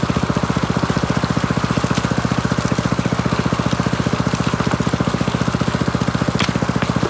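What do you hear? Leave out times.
Small engine-driven water pump running at a steady speed, with water rushing through a Gold Hog Piglet high banker. A few sharp clicks are heard, and there is a brief louder rush late on.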